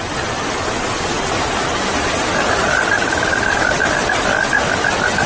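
Steady rain falling, an even hiss that grows slightly louder: rain from the water-vapour cloud left by a rocket engine test. From about halfway a frog calls in a rapid pulsed trill.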